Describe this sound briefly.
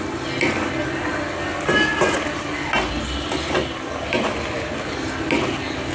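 Raw chicken pieces sizzling in oil with sautéed tomatoes in a granite-coated wok.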